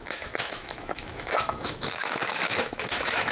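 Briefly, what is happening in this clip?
Perfume packaging being unwrapped and the cardboard box opened close to the microphone: a dense run of crinkling, crackling and tearing.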